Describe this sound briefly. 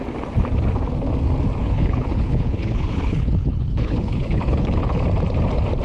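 Mountain bike descending a rough downhill trail, heard from a camera on the rider or bike: steady wind rush on the microphone over tyre rumble and rattle.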